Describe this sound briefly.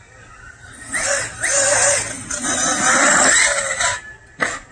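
Electric HPI Vorza 1/8-scale RC buggy running on a 6S LiPo over dirt: two bursts of motor and tyre noise.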